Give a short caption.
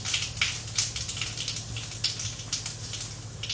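Cumin seeds crackling and sizzling in hot oil in a kadhai: an irregular run of sharp little pops over a steady low hum. The oil had got too hot, and the cumin is scorching a little.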